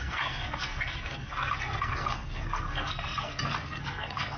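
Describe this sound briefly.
Wooden chopsticks stirring a thin, milky kudzu-starch slurry in an aluminium pot: liquid swishing with many small irregular clicks and scrapes of the chopsticks against the pot.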